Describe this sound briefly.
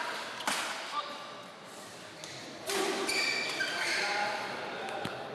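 Badminton doubles rally: sharp racket hits on the shuttlecock and thuds of players' feet on the court, with players' shouts and voices, echoing in a large hall.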